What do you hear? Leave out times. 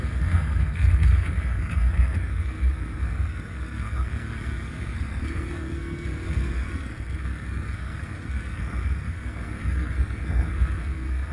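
Dual-sport motorcycle engine running while riding a dirt trail, heard under heavy wind buffeting on the microphone.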